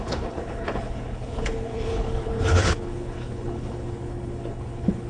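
Cookware being handled with oven mitts: a tagine taken from the oven and its conical lid lifted off, with rubbing and scraping, one solid thud about three seconds in, and a few light clicks near the end.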